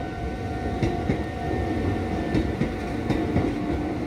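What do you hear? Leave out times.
Kotoden 1080-series two-car electric train passing.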